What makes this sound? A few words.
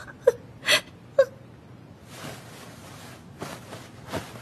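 woman's voice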